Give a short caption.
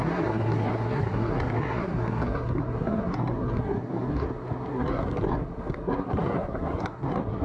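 Rushing wind on a bicycle-mounted camera riding at speed among road traffic.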